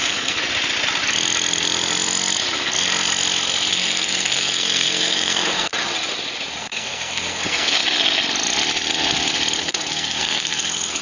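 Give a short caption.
Small 50cc pocket dirt bike engine running, its pitch rising and falling with the throttle.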